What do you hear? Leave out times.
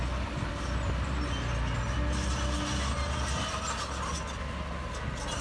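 Heavy earthmoving machine's diesel engine running under load.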